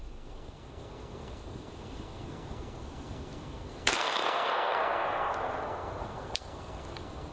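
A single 9mm pistol shot from a Glock 19 about four seconds in, its report echoing and fading over about two seconds, then a fainter sharp crack a couple of seconds later. Wind rumbles on the microphone throughout.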